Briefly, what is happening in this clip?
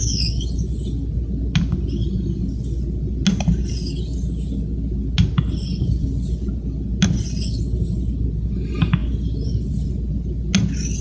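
Greaves near-wedge straight razor being honed on a Shapton Pro waterstone to set the bevel.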